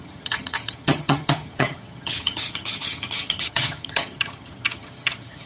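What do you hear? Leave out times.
Close-up ASMR handling of skincare products: plastic bottles, pumps and caps clicking and tapping.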